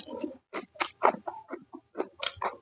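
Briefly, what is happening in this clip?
Crisp crunching and chewing of fresh cucumber slices.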